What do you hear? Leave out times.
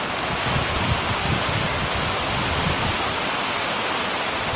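Heavy rain falling steadily: a dense, even hiss of rain on concrete and plants, with low rumbles coming and going underneath.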